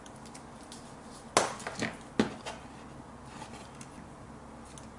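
Wire stripper working on VVF flat cable: a few short, sharp clicks and snaps around the middle as its jaws close on the cable and pull the outer sheath off.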